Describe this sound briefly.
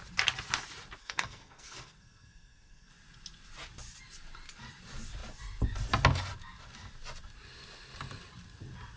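Hand work on a hard material: irregular bursts of scraping and rubbing, with a few sharp knocks in between.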